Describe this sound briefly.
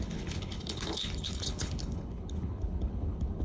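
Clear plastic packing bag crinkling and rustling while a necklace and card are handled and packed into it.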